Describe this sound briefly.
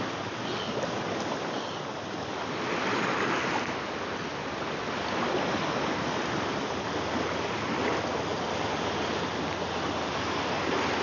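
Small sea waves lapping and washing onto a sandy beach in a steady surf hiss.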